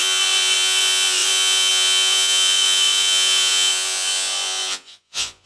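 DeWalt 20V cordless drill spinning up and running steadily for about five seconds, driving a thin wire probe down through the floor beside the trim, then stopping. A few light knocks follow.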